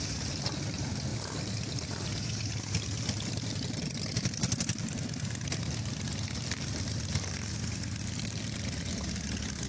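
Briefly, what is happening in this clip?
A long procession of cruiser and touring motorcycles riding slowly past one after another, their engines running at low speed in a steady, overlapping drone with no let-up.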